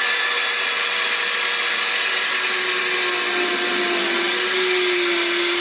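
Circular saw running steadily as it cuts along a guide rail through a walnut butcher block countertop, its pitch sagging slightly under load. The sound cuts off suddenly near the end.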